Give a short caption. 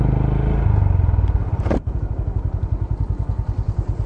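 Honda CB350 RS's single-cylinder engine running as the motorcycle is ridden, with a steady pulsing beat.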